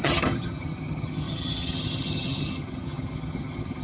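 Two quick sharp knocks a moment in, then the steady low bubbling of pasta boiling in a pot of water on a gas burner.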